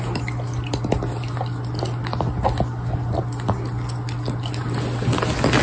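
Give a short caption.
A Boxer–Labrador mix puppy chewing and mouthing close to the microphone.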